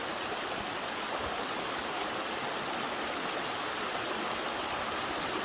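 Creek water running steadily through a small sluice box as the last of the dredge concentrates are washed through it.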